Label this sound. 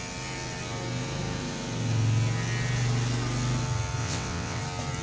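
hair trimmer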